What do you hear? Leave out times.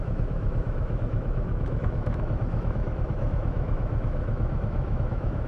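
Kawasaki Versys 650 parallel-twin motorcycle engine and wind rush heard from the rider's helmet-mounted camera while riding.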